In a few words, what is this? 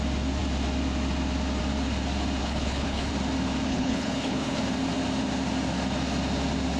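road roller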